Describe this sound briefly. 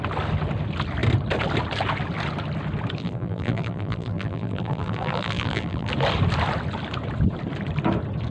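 Small bamboo-outrigger boat under way at sea, with wind on the microphone: a steady low drone, water noise and wind, broken by occasional sharp knocks and clicks as the handline and catch are handled.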